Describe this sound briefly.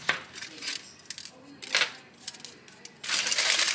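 Aluminium foil handled around a baked potato: a few light clicks and rustles.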